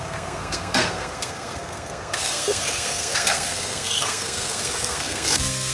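Water hissing into steam on a hot, flat dosa griddle as the cook sweeps it with a brush. The hiss starts about two seconds in, after a clink, and cuts off shortly before the end.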